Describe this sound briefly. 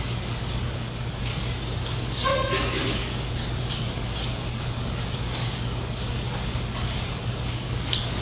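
A choir getting to its feet in a church: shuffling and rustling, scattered quiet voices and a couple of sharp knocks, over a steady low hum.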